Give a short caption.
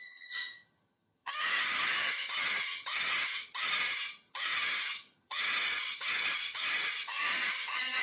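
Cockatoo screaming.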